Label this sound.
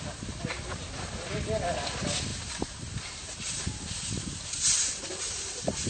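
baby monkey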